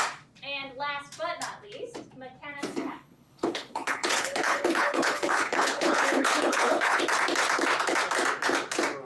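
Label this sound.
applause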